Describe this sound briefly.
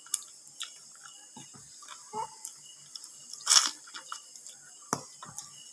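Eating sounds of chicken curry and rice eaten by hand: irregular chewing and mouth clicks.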